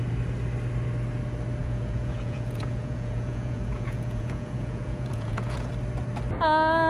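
Steady low electrical hum of convenience-store equipment by a roller grill, with a few faint clicks of plastic tongs. About six and a half seconds in, a woman's voice breaks in loudly, singing a held note that falls slightly in pitch.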